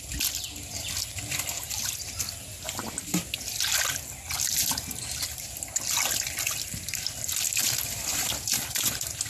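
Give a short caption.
Irregular splashes and sloshing in shallow muddy water as hands grab at fish and the fish thrash in the mud.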